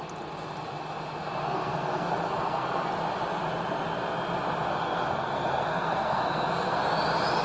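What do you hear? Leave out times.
Airbus A320 jet engines, first running at a low steady taxi hum.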